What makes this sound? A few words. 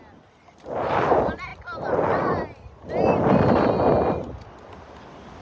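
screaming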